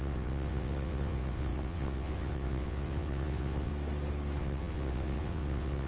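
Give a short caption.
Wooden riverboat's engine running steadily under way, a loud even hum over a constant hiss of water and wind rushing past.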